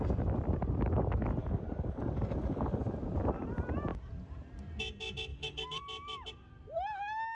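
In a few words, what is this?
car horn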